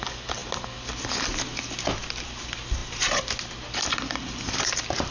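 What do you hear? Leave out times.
Trading card pack wrapper being torn open and crinkled in the hands: irregular sharp crackles and tearing sounds.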